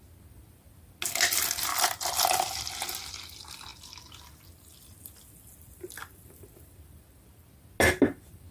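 Hot coffee poured from a glass carafe into a plastic cup: a splashing stream for about three seconds that tapers off as the pour ends. Near the end come two sharp knocks, the loudest sounds.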